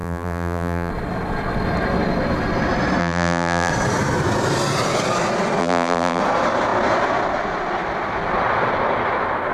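Twin-engine jet airliner flying low overhead on final approach: the engines run with a loud roar that builds as the plane nears, with a high whine over it that swells about halfway through.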